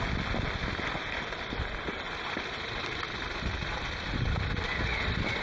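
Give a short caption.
LPEpower pneumatic Lego V8 engine running fast on compressed air, a steady noisy hiss, with the model's plastic wheels rolling over paving stones.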